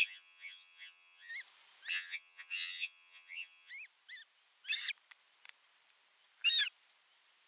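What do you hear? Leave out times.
Ospreys calling: clusters of short, high whistled chirps, repeated in bursts.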